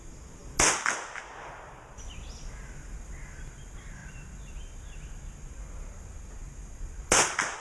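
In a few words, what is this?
pistol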